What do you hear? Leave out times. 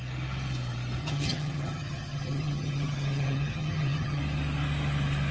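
Toyota Land Cruiser 70-series engine pulling steadily in low range as the vehicle crawls up a steep rocky track, growing louder as it comes closer.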